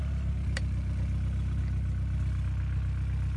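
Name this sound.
car engine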